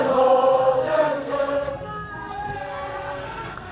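A team of soccer players shouting a drawn-out chant in unison, a huddle cheer, for about the first two seconds. After that come quieter scattered calls from players.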